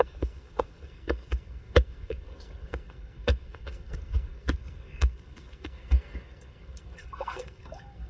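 Irregular sharp taps and soft thumps, one or two a second, as flatbread dough is pressed and patted onto the inside wall of a hot clay tandoor.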